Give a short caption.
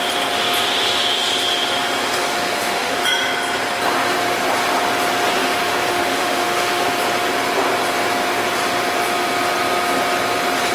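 Stelron CWB conveyor walking beam assembly machine running: a steady mechanical hum with a constant whine and scattered light clicks.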